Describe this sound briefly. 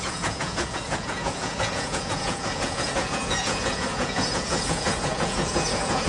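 Case steam traction engine chuffing in a fast, steady exhaust beat while it pulls a multi-bottom plow through the soil under load.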